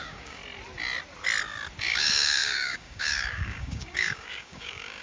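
A flock of silver gulls calling: many short, harsh calls one after another, with one longer, louder call about halfway through.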